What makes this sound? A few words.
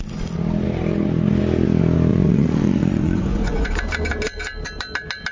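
arc welding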